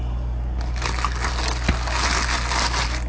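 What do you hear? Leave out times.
Clear plastic oven bag crinkling and turkey juices sloshing and squelching as hands dig into a roasted turkey carcass inside the bag.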